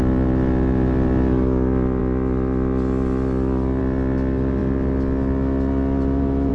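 A vehicle engine running at a steady speed: a constant hum of many even tones that eases off slightly about one and a half seconds in.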